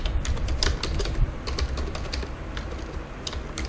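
Typing on a computer keyboard: a quick, irregular run of keystroke clicks entering a password, over a low steady hum.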